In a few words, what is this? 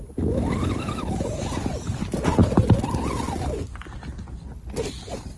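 RC car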